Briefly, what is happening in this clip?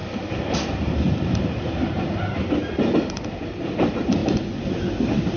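Running noise heard inside a Kashii Line commuter train (a BEC819 battery electric unit) moving at speed.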